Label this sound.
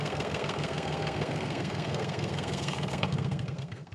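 boat engine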